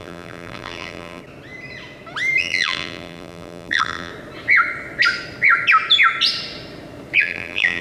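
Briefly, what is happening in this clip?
A lyrebird singing close by: a varied medley of loud whistles, gliding and sweeping calls and sharp chirps, typical of lyrebird mimicry.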